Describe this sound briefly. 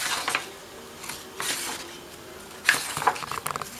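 Sketchbook pages being handled and turned: faint, irregular paper rustles and scrapes.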